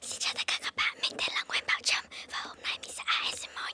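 ASMR whispering close into a foam-covered microphone: a steady run of soft, breathy whispered syllables, starting about a third of half a second in.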